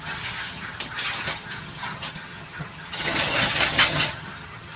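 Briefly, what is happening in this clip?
Hands squeezing and mixing damp bran feed mash in a plastic basin, with small scattered crunching and patting noises.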